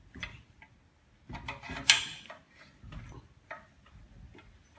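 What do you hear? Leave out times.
Clicks and knocks of the orange clamping handles being turned and repositioned by hand to lock the steel door of an OCA bubble-removing autoclave. They come in irregular clusters, with a few louder knocks among them.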